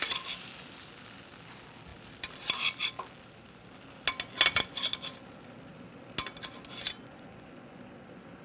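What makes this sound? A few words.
tongs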